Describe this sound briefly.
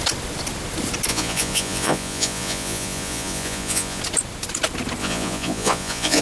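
Sparse, light clicks and clinks of metal tools and parts being handled while an air die grinder is taken off a mini lathe's cross slide and the 3-jaw chuck is worked on by hand.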